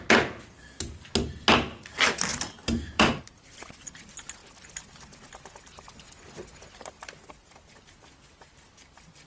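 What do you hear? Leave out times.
Hammer striking at the foot of a concrete wall.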